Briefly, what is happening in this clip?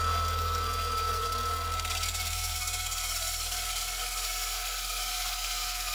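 Bandsaw cutting a quarter-inch aluminium plate.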